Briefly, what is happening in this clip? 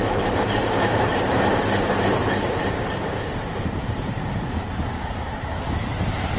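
A lash-up of ALCo diesel locomotives rolling past at close range: diesel engines running with a steady low drone over the sound of wheels on the rails.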